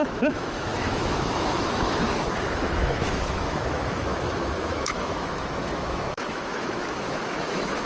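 Creek water running over a shallow rocky riffle, a steady rushing, with a single sharp click about four and a half seconds in.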